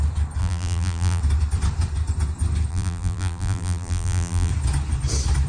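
1951 Chevrolet pickup truck's engine running with a deep, pulsing low exhaust note as the truck drives slowly past.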